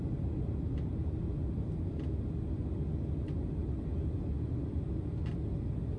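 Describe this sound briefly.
Steady low roar of jet airliner cabin noise inside a Boeing 767-300ER in flight, with a few faint ticks.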